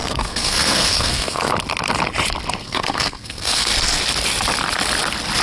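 Plastic bag rustling and crinkling as it is handled, with irregular crackles, while groundbait is mixed in it.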